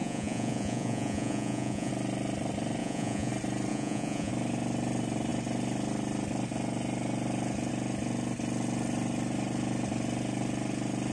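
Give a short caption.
An engine runs steadily throughout, a constant low drone that does not change in pitch.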